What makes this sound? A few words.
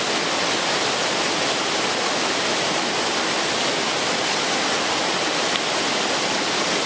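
river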